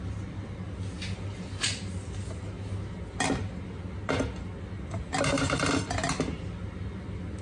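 Nonstick frying pan with oil being moved and tilted on the stove: a few light clicks and a short metallic rattle of the pan against the burner, over a steady low hum. The oil is not yet sizzling.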